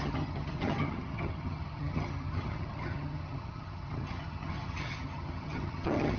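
Scrap-handling excavator's diesel engine running steadily, with scattered metal clanks and one loud clank about six seconds in.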